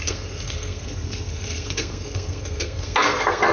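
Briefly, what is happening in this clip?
Beaten eggs sizzling in a hot nonstick frying pan, the hiss swelling and fading several times, with scattered light clinks and knocks of kitchenware.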